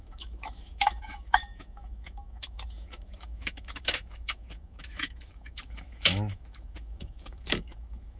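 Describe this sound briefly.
Stainless-steel lunch container clinking and tapping as it is handled, with short metallic rings, over a steady low rumble.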